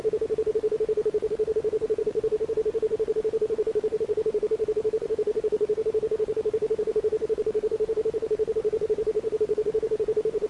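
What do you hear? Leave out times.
Isochronic tone: a single pure tone of about 432 Hz, pulsed on and off rapidly and evenly, with no other sound behind it.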